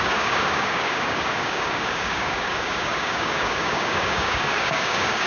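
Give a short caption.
Small waves breaking and washing up a sandy beach: a steady surf wash that swells and eases.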